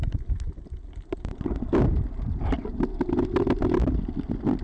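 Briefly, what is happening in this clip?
Underwater sound picked up by a submerged camera while snorkeling.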